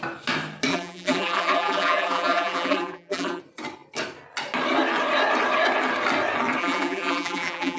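A ladle stirring semolina halwa as it boils with water and sugar in a metal kadhai: a steady bubbling, sizzling hiss, broken a little after two and a half seconds in by a run of short quick ladle strokes before the hiss resumes.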